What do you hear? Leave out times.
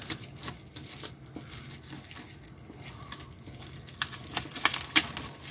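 Shrink-wrap film on a cardboard model kit box being cut and picked at with a hobby knife: faint crinkling and scraping of the plastic.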